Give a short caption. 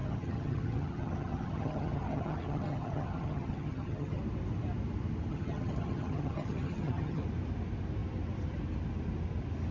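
Cabin noise of a P3010 light-rail car running at speed: a steady rumble of wheels and running gear.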